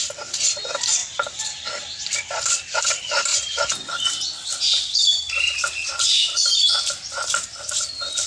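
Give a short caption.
Knife slicing okra on a wooden chopping board.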